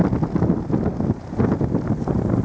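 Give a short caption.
Strong wind buffeting the camera microphone in gusts, a loud low rumble that briefly drops away a few times.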